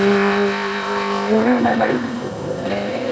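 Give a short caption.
A race car's engine revving hard through a cone slalom, the pitch climbing and dropping again and again as the driver goes on and off the throttle.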